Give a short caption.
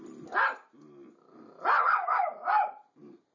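Toy fox terrier barking at a fake deer.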